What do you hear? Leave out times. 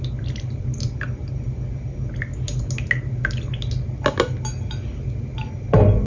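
Pour-over coffee dripper being handled over a glass server: faint drips and small taps as it is lifted off.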